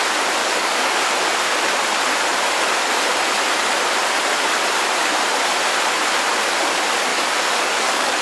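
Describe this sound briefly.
River stream running: a steady, unchanging rush of flowing water, with little deep rumble.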